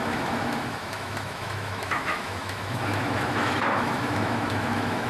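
Gas stove burner running steadily under foil-wrapped fish grilling on a wire rack, with a few short pops, the loudest about four seconds in.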